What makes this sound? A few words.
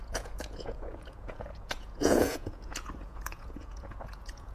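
eating noodles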